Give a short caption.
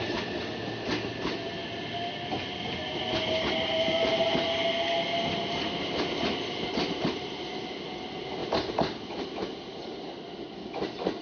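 JR West 227 series electric train pulling out of a station and running past.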